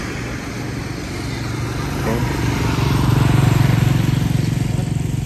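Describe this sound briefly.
Motor vehicles going by.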